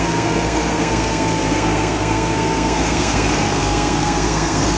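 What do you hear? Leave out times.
Massey Ferguson 385 tractor's four-cylinder diesel engine running steadily under load, driving a wheat thresher.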